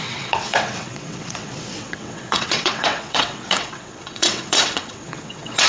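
Handling clicks and knocks as a DSLR camera is fitted onto a ball head mount: about a dozen sharp, irregular taps, the loudest near the end.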